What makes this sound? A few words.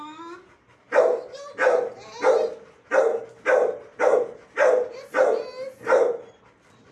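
dog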